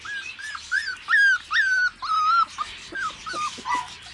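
37-day-old cocker spaniel puppies whimpering: about a dozen short, high-pitched whines in quick succession, the longest and loudest near the middle.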